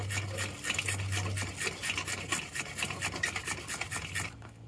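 Ratchet wrench clicking quickly and evenly, about nine clicks a second, as a lower alternator mounting bolt is run in; the clicking stops about four and a half seconds in. A low steady hum runs under the first couple of seconds.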